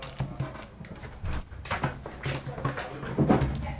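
Foil-wrapped trading card packs and their cardboard box being handled: rustling and light knocks as packs are pulled out and stacked on a glass counter. A short pitched whine comes about three and a half seconds in.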